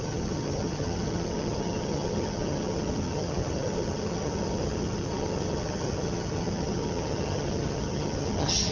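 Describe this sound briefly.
Heavy crawler crane machinery running with a steady low rumble.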